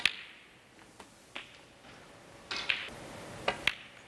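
Snooker balls and cue: a few sharp clicks of the cue tip striking the cue ball and balls knocking together, with quiet between. Two clicks come close together just after the start and two more near the end.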